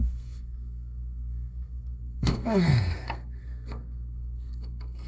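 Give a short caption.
Hand wrench working the top nut of a pickup's front shock absorber.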